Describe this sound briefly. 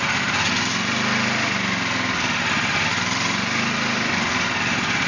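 Small single-cylinder gas engine being started.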